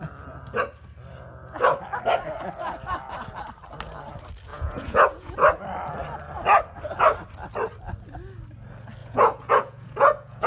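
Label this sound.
dog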